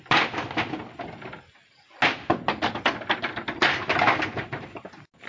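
Rapid clattering and cracking of hard objects in bursts, about three times, each starting sharply and trailing off.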